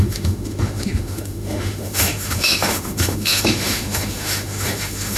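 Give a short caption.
Hands patting and pressing shredded kunafa (kataifi) dough flat in a metal baking tray: a faint, irregular rustling and patting.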